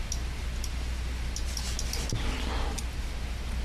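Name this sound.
mouse clicks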